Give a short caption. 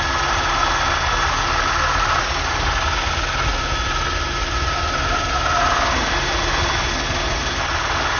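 Steady helicopter engine and rotor noise heard from inside the cabin.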